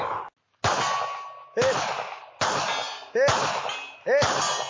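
Pistol shots at steel plate targets, about one a second, each hit followed by the steel ringing out.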